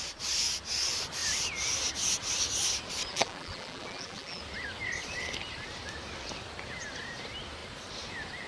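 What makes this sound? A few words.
ambience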